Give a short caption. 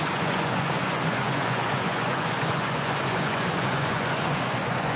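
Shallow floodwater rushing steadily over a flooded field around a man's boots and a bamboo fish trap, a continuous even rush of water.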